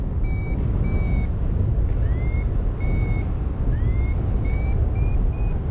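Paragliding variometer sounding its climb tone: short high beeps that change pitch from one to the next, two of them sliding upward, and coming closer together near the end, which signals lift. Steady wind rumble on the microphone runs underneath.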